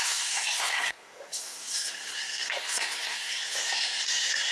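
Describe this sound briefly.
Chicken karaage deep-frying in a small pot of oil.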